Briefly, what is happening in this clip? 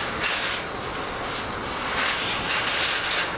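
Wind buffeting the microphone over the rumble of a slow freight train of covered hopper cars rolling past on the rails.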